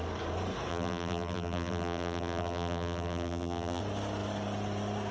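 Limited Pro Stock pulling tractor's turbocharged diesel engine running hard at high revs; its pitch steps up about a second in, then holds steady.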